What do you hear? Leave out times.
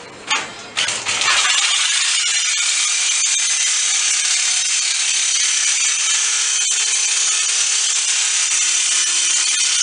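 Jigsaw set across a bench vise, cutting sheet steel fed into its blade.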